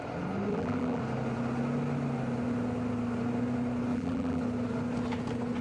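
Volvo B9TL double-decker bus's 9-litre engine heard from inside the lower deck as it pulls along, giving the vacuum-cleaner-like whine that enthusiasts call a "hoover". The whine dips in pitch and climbs back about half a second in, then holds a steady note over the road rumble.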